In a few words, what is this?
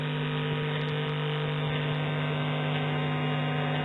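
mains hum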